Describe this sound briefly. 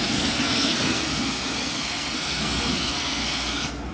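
Pressure washer jet spraying water onto a car's bodywork.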